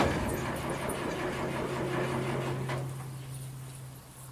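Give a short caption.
Bautz combine harvester's engine being cranked on its starter after five years standing, in two attempts without catching.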